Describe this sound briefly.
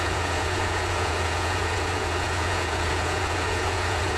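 A 3 kVA Axpert-type hybrid inverter running on battery while powering a load. It gives a steady low hum with an even hiss over it and a faint steady whine, unchanging throughout.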